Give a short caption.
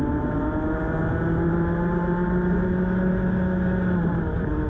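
Racing kart engine heard onboard at full throttle.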